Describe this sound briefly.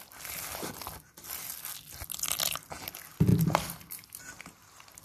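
A hand squishing and kneading a wet, gritty mix of semolina, flour and sugar with water in a metal bowl, giving irregular wet crunching and squelching.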